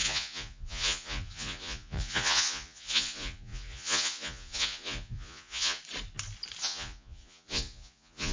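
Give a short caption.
Hands kneading and squeezing a large glittery teal and purple slime, giving a rapid run of small wet pops and crackles.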